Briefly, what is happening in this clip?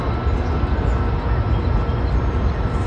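Steady low outdoor rumble with a faint constant hum over it; no duckling calls stand out.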